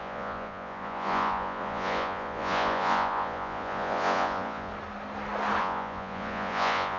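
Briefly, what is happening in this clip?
Car driving.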